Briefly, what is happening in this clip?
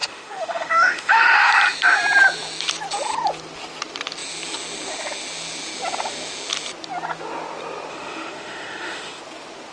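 Farmyard poultry calling: a run of short clucking calls throughout.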